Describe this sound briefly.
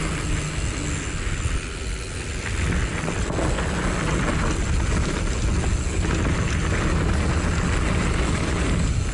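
Mountain bike ridden along a dirt trail: wind rushing over the action camera's microphone, with steady tyre rumble and scattered knocks and rattles from bumps.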